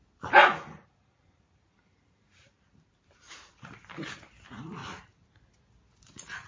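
Two small dogs at rough play: one loud, sharp bark about half a second in, then several shorter bursts of barking and growling.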